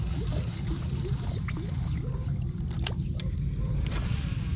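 Water sloshing and trickling around an angler wading in floodwater, with faint handling noises and one sharp click a little under three seconds in.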